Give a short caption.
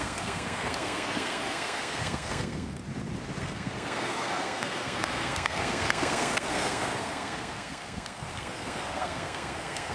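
Surf breaking and washing up a sandy beach, a rushing noise that swells and ebbs in long surges, with wind buffeting the microphone.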